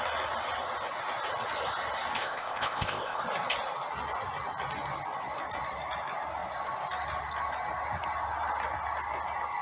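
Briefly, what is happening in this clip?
HO-scale model train running on the track.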